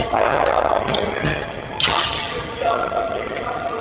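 Feet landing on a rubber indoor track during hurdle hops, echoing in a large sports hall; the two loudest landings come about a third of a second in and at two seconds.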